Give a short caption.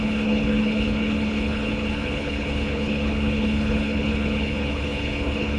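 Steady cabin noise in the cockpit of an Airbus A319 in flight: rushing airflow and a low hum.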